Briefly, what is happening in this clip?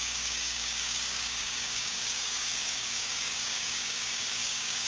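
Steak frying in a pan on a gas stove: a steady sizzle.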